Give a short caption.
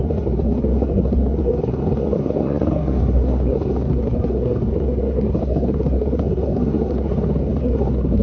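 Backpack paramotor engine and propeller running steadily in flight.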